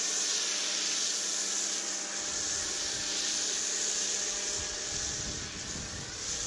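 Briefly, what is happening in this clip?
GreenWorks 1500 PSI electric pressure washer running steadily with a humming pump, under the loud hiss of an MTM PF22 foam cannon spraying snow foam.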